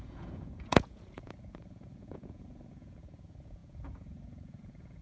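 A water-filled balloon bursts under a slowly rolling car tyre with one sharp pop about a second in. A few faint ticks of water and grit follow, over the low rumble of the car's engine and tyre.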